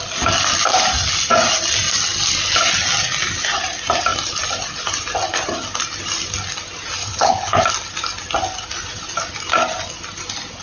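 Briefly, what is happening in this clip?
Chopped garlic and brown onion sizzling in hot cooking oil in a stone-coated nonstick pot, stirred with a wooden spatula that scrapes and taps against the pan.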